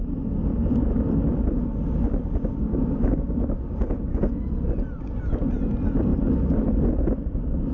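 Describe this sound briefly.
Wind rushing over the microphone of a camera mounted on a racing road bike, with tyre and road noise underneath, at a steady 20 to 25 mph. Scattered short clicks and knocks run through it.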